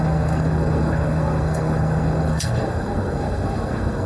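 Steady low hum of the car heard inside the cabin, which cuts off suddenly with a sharp click about two and a half seconds in, leaving a fainter rumble.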